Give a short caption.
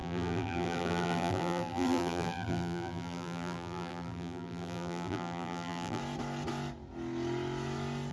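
Truck engine revving hard with tyres squealing.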